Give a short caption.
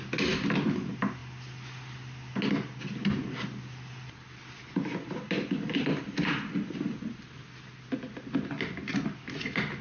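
Marble-run track pieces being handled and fitted onto blue plastic building-block towers.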